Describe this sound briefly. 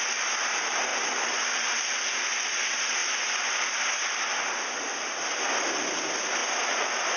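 Electric horse grooming vacuum-blower running steadily, air rushing through its hose and nozzle as it is drawn over a horse's coat.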